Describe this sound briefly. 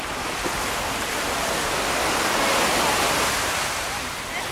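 Small ocean surf breaking and washing up a sandy beach.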